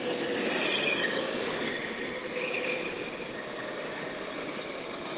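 Scale RC timber truck's sound module playing a steady diesel engine sound as the truck drives slowly, over a constant background hum.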